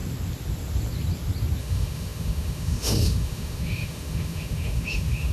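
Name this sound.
sniff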